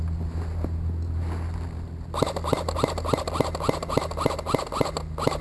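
Close airsoft gun firing a rapid string of single shots, about three to four a second, starting nearly two and a half seconds in, each a sharp crack; a steady low hum runs underneath.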